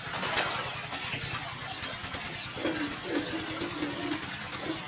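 A small engine idling steadily with a fast, even putter. From about three seconds in, a bird coos a few times and small birds chirp.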